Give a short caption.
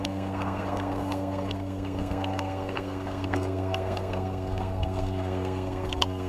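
Wind buffeting the camera microphone and the clicking rattle of a mountain bike rolling over a rocky dirt trail.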